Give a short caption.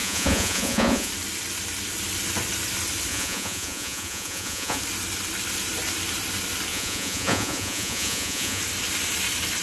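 Yellowtail (hamachi) fillets sizzling in olive oil in a nonstick frying pan on medium heat, a steady hiss. A few sharp knocks of metal tongs and pan as the fillets are moved.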